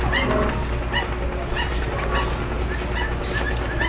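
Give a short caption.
Small dog whimpering in a string of short, high-pitched whines, with scattered light clicks.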